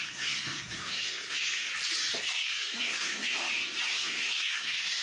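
Milk squirting by hand from a cow's teats into a metal pail, each pull of the teat giving a short hissing squirt in a steady rhythm.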